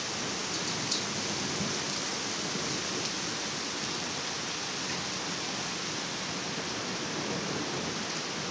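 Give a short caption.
Very heavy rain falling in a thunderstorm, a dense, steady hiss of downpour.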